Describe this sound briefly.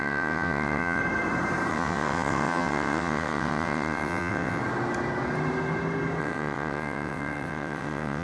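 Siren of a Volkswagen Touran ambulance rapid responder on an urgent run: a loud two-tone siren alternating between high and low notes, which gives way to steadier tones.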